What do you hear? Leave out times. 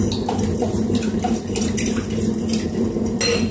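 Fork stirring and clinking against a glass bowl of beaten egg and grated parmesan being warmed over boiling water.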